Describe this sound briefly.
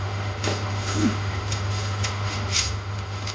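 Metal coins clinking against a steel plate as a child picks them up, a few separate sharp clinks.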